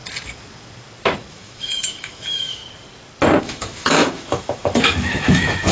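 Metal carburetor parts handled on a table: a light click, then about three seconds in a sharp knock as the carburetor body is set down, followed by a second knock and a run of small clinks and taps as screws and parts are moved. A short high chirp sounds faintly just before the knock.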